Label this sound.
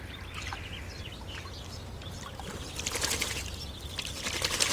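bird bathing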